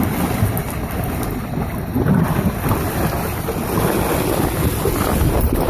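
Horse hooves splashing through a shallow creek as a horse wades across, with wind buffeting the microphone; the splashing briefly gets louder about two and a half seconds in.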